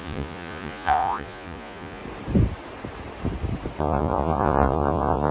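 Wind buffeting the microphone as a low rumble, which gets suddenly louder and fuller about four seconds in. A brief rising squeak comes about a second in.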